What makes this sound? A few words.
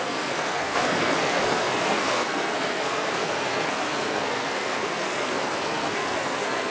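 stream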